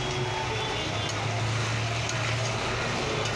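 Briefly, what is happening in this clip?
Potato and pointed gourd pieces frying in oil in a non-stick kadhai, a steady sizzle with a metal spatula stirring, over a low steady hum.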